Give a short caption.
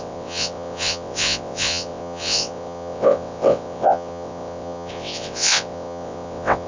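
Plastic lipstick tubes and cases handled on a tabletop.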